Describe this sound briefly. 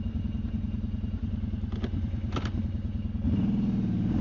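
Kawasaki Brute Force 650i ATV's V-twin engine running while plowing snow, its note rising and falling with the throttle.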